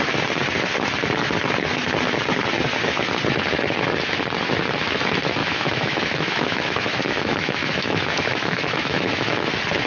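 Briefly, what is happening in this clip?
Heavy rain falling steadily on flooded ground and puddles: a dense, even hiss of countless drops.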